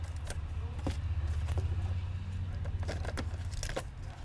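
Scattered light clicks and small rattles of small parts being handled, over a steady low hum.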